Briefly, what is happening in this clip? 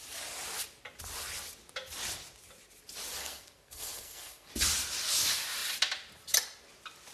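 Soft rustling and swishing of pasted wallpaper being pulled back and smoothed onto the wall by hand, in a series of strokes.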